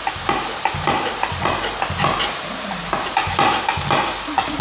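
Chef's knife slicing an onion on an end-grain wooden chopping board: a run of sharp knocks as the blade meets the wood, about four a second and unevenly spaced. Under it, the steady sizzle of steak searing in a pan.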